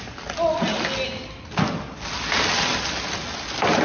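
Plastic bags rustling and packed items being handled while a suitcase is unpacked, with a couple of light knocks as things are set down or lifted out.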